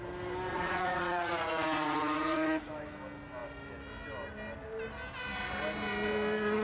Castle Donington, UK - british motorcycling grand prix 2002 ... qualifying ...
british motorcycle grand prix 2002 ... qualifying ... single point mic to sony minidisk ... commentary ... time approximate ...